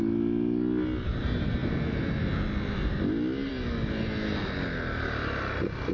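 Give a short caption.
Motorcycle engine held at steady revs while the bike is ridden on its back wheel in a wheelie, with wind noise over the microphone.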